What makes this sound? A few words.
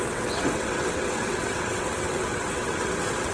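hand tool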